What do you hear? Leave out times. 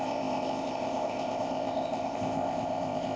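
Toyan FS-V800WGPC 1/10-scale mini V8 gas engine (28 cc) running steadily, played back through a laptop's speakers.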